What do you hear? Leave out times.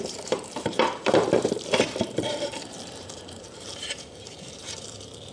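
Metal clutch-side crankcase cover of a Kawasaki KD175 two-stroke engine being worked loose and pulled off.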